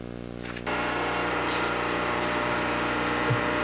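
Metal engine lathe running with a steady machine hum; about a second in, a rougher, hissier noise joins as the single-point tool cuts along the turning workpiece, reducing its outside diameter. A short low thump comes near the end.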